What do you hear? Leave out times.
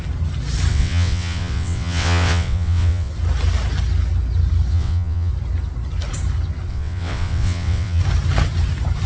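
Thin tent fabric rustling now and then as the fly is pulled out of its bundle, spread and lifted by hand.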